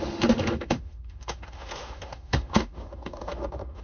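Hard plastic clicks and knocks from a toy Mack hauler playset being handled, with a handful of sharp clicks spread irregularly among lighter rattling.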